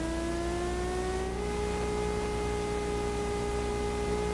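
Grumman Widgeon's engines heard faintly as a steady drone, rising in pitch over the first second and a half or so and then holding level, during a run across the water on the step.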